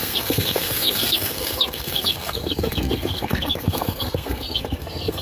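A brood of newly hatched Sasso chicks peeping, many short high chirps a second overlapping without a break.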